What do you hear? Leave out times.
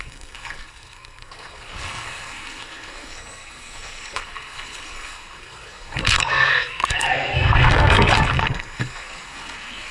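Water splashing and churning as a Remora Solo rotary hull-cleaning brush scrubs a boat hull at the waterline. A steady wash of water runs throughout.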